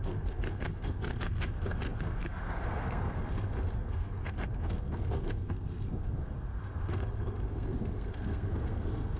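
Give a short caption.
Wind buffeting the microphone in a steady low rumble while a bicycle rolls along a street, with many quick clicks and rattles from the bike and its camera mount over the road surface.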